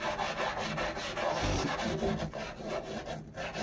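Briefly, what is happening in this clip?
Small stiff-bristled brush scrubbing a greasy black stovetop around the burners, the grease softened by oven cleaner.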